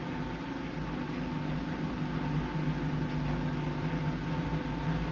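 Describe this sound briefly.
Whirlpool FreshCare+ front-loading washing machine running mid-cycle, with a steady motor and drum hum.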